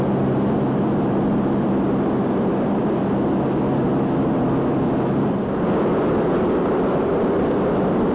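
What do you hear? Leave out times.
Propeller-driven bombers in flight, heard as a steady drone of piston engines with rushing air.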